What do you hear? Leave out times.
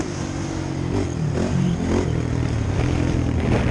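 Quad (ATV) engine revving up and backing off over and over as it is ridden, the pitch climbing on each pull and dropping when the throttle is released.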